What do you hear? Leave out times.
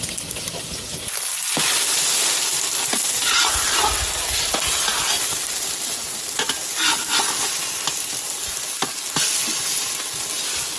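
Eggs with chopped greens sizzling in oil in a large metal wok, with a metal spatula scraping and tapping against the pan.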